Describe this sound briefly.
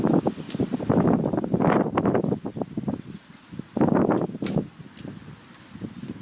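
Wind buffeting the microphone outdoors in irregular gusts.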